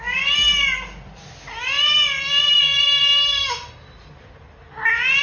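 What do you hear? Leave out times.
Recorded cat meows played through a laptop's speakers, about a dozen in a row with short pauses between them. Each call rises and falls in pitch, and a few are drawn out longer.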